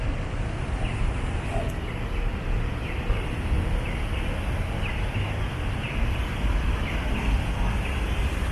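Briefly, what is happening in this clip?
City street ambience: steady traffic rumble.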